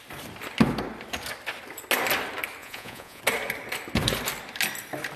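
Back door to the yard being unlocked and opened, with clicks and rattles and two dull thumps, about a second in and about four seconds in.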